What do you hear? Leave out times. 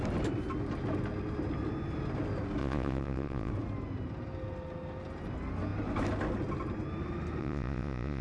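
Neoplan Centroliner double-decker bus's Mercedes-Benz OM 501 LA V6 diesel and Voith DIWA 864.3E automatic gearbox, heard close up at the gearbox hatch while the bus drives. The engine and transmission whine climbs as the bus accelerates, drops at the gear changes, and rises and falls several more times, with a few knocks along the way.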